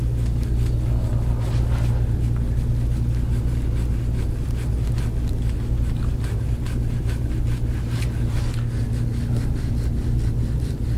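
Gua sha scraping tool dragged in short strokes over an oiled back, giving a string of small scratchy clicks and crunches, over a steady low hum.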